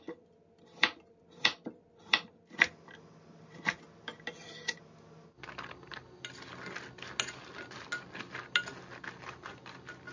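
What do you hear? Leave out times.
A spoon stirring and tossing shishito peppers in a pan, with dense clicking and scraping.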